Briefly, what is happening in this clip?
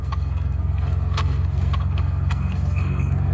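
A motor's steady low drone that slowly grows louder, with a few faint clicks of someone chewing food over it.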